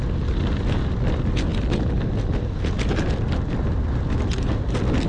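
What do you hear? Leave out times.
Wind buffeting the microphone of a camera on a bicycle riding a rutted dirt road, a steady low rumble. Small clicks and rattles from the tyres and bike are scattered through it.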